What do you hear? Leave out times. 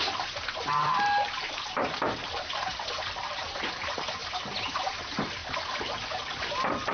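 Scattered knocks and taps of wooden boards being handled and fitted, sometimes in quick runs.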